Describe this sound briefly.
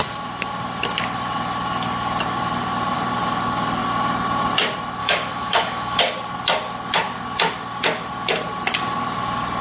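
Pneumatic wrench run in four short bursts, each winding down as it stops, loosening the bolts that hold the worn shares of a tillage machine so they can be changed.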